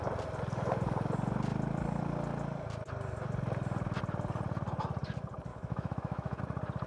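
Motorcycle engine running as the bike rides along, a fast even beat of exhaust pulses that slows and grows more separate near the end.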